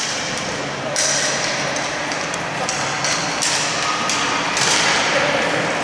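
Skates scraping and hissing on the ice and sticks knocking during play in a large rink hall, with players calling out now and then.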